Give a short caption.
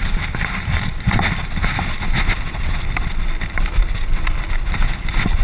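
Mountain bike rolling down a gravel forest trail, heard from a helmet-mounted camera.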